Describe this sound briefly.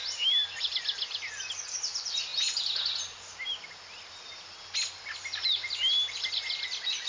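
Songbirds singing in woodland.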